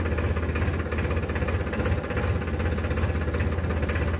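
Powertrac Euro 50 tractor's three-cylinder diesel engine running steadily, heard close up from the driver's seat, with a strong low hum.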